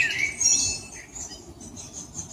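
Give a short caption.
Several songbirds singing at once, overlapping quick chirping and warbling phrases with short lulls between bursts.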